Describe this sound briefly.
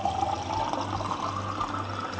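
Water running from a kitchen faucet into a drinking glass, the filling note rising steadily in pitch as the glass fills.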